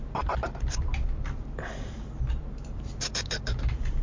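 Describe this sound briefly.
Computer keyboard and mouse clicks in quick irregular clusters as shortcuts are pressed.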